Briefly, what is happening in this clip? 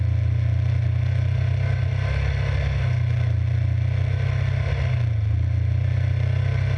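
Yamaha Grizzly 600 ATV's single-cylinder four-stroke engine running steadily under way.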